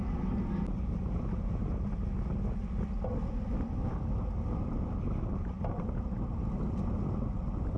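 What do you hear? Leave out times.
Steady wind rush buffeting the microphone of a bike-mounted action camera on a road bike at racing speed, mixed with road noise.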